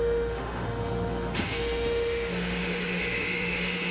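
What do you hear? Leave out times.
Interior sound of an MTA Long Island Rail Road M7 electric railcar.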